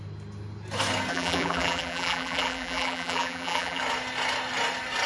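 A LeBlond Regal servo-shift engine lathe's geared head and feed start running about a second in, at a slow speed. They make a steady, busy clatter over a constant hum, then stop abruptly.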